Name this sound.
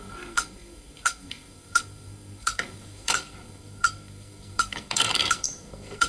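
ticking clock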